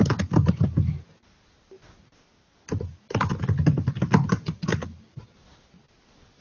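Fast typing on a computer keyboard close to an open microphone. One burst ends about a second in, a second runs from about two and a half seconds in to about five and a half, and then come a couple of single taps near the end.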